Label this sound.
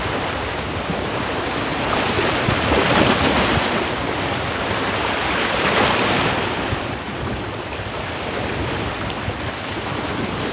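waves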